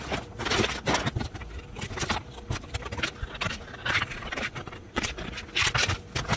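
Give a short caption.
Scissors cutting through a large paper sewing pattern: faint runs of quick snips with the paper rustling, broken by short pauses.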